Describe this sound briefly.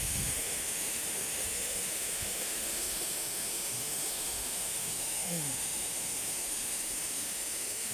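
Waterfall.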